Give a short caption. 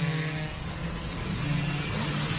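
Several micro dirt bikes' small engines revving up and down as the bikes ride past one after another, the pitch rising and falling again and again over a steady low drone.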